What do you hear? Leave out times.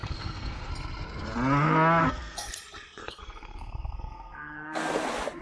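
Cows mooing.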